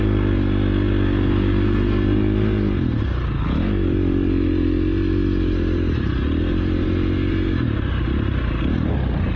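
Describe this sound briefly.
KTM 350 SXF dirt bike's four-stroke single-cylinder engine running continuously under the rider, its pitch rising and falling again and again as the throttle is opened and rolled off.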